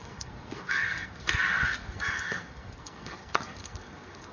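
Three harsh caw-like calls in quick succession, starting a little over half a second in, each about half a second long. Scattered sharp clicks come from a puppy's claws and a plush toy on stone patio tiles, with a dull thump near the end.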